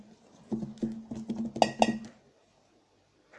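Hand packing shredded cabbage and carrot into a 3-litre glass jar, knocking against the jar so that its hollow body rings in a quick run of knocks. Two sharp glass clinks about one and a half seconds in are the loudest.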